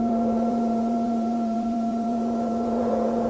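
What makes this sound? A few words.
singing bowl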